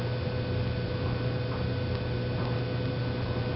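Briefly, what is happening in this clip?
A steady low electrical hum with a faint steady tone above it, and a few faint, scattered ticks.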